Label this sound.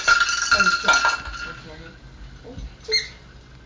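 toy bell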